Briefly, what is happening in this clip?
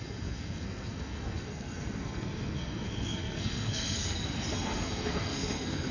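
Double-stack container well cars of a freight train rolling past on a curve: a steady rumble of steel wheels on rail.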